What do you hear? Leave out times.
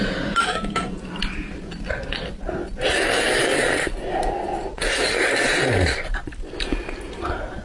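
Close-miked eating of roasted beef marrow bones: knife and spoon clicking and scraping against the bone, with wet chewing and sucking of the marrow.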